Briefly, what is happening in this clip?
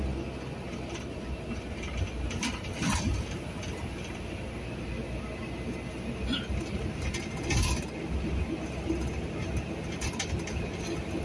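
Steady engine and road rumble heard inside the cab of a large vehicle on the move.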